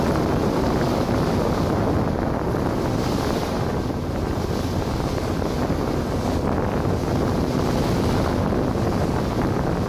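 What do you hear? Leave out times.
Wind on the microphone and water rushing past a harbour ferry under way, with a faint steady engine hum underneath.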